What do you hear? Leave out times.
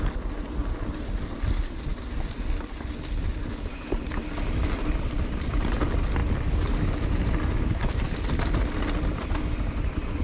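Transition mountain bike descending rough dirt singletrack: wind rushing over the action camera's microphone, tyres rolling over dirt and leaves, and the bike's chain and suspension rattling with many small knocks.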